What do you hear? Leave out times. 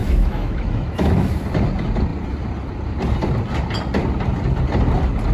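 Mack LEU garbage truck with a McNeilus Contender body and Curotto Can arm at work: its diesel engine runs steadily under repeated clanks and knocks.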